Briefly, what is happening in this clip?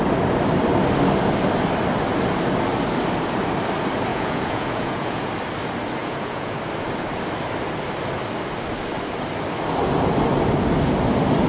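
Ocean surf: a continuous rush of waves breaking and washing over a rocky reef.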